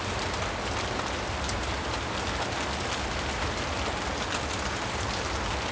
Soundscapes > Urban
You can hear light to moderate rain. Recorded in the city of Munich, in a garden. The microphone was placed in a wooden garden house, with the door open for the recording. Near the garden house, there was a tree with many leaves on which the rain was falling. Occasionally, you can hear birds chirping and public transportation, but very subtly. The main sound is the rain.